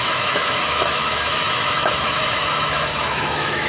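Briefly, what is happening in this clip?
Handheld gas torch burning with a steady hiss.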